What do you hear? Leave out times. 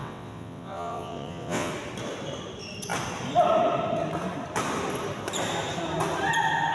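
Badminton rally: repeated sharp smacks of rackets striking a shuttlecock, several close together at times, with people's voices in the background.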